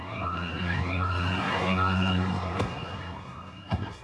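A siren sweeping up in pitch over and over, about twice a second, over a car engine running steadily that cuts off about two and a half seconds in, followed by a single click.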